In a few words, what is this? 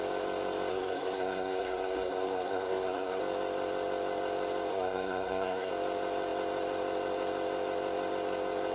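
air compressor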